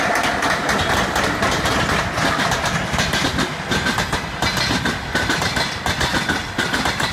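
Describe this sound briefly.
Passenger train hauled by a ChS7 twin-section electric locomotive passing close by.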